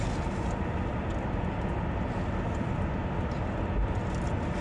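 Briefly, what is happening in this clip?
Steady noise of a car heard from inside the cabin.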